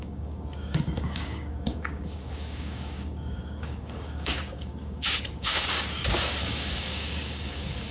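Steam iron set down with a thump on a water-soaked towel over dented engineered wood flooring, then a steady hiss of steam as the heat drives into the wet towel to swell the dent back up. A few light clicks and handling sounds come before it.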